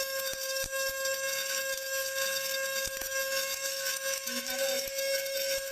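Small electric blade spice grinder running at full speed with whole spices inside: a steady high motor whine over the hiss of the spices being ground.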